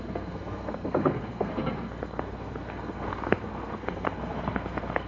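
Soft thumps and rustles of pillows and bedding being handled, with scattered light clicks, over the steady low hum of an old film soundtrack.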